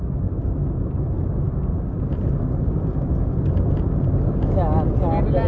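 Bus engine running under way with road noise: a dense, steady low rumble that grows a little louder in the second half. A man's voice calls out near the end.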